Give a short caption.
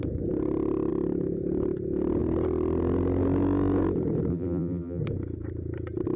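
1982 Honda XR200R's single-cylinder four-stroke engine revving up and down as the dirt bike is ridden over rough trail, with frequent sharp clatter and knocks from the bike jolting over the ground.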